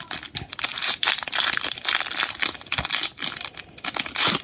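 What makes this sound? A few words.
card pack wrapper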